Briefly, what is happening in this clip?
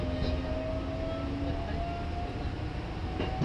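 Electric commuter train running, with a whine from the drive that rises slowly in pitch as it gathers speed.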